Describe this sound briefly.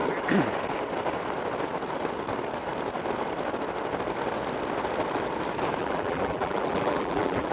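Wind noise and buffeting on a motorcycle-mounted camera's microphone while riding at road speed, with the bike running underneath.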